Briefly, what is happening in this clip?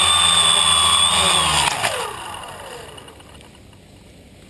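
Small electric motors of a radio-controlled aircraft running with a steady high whine.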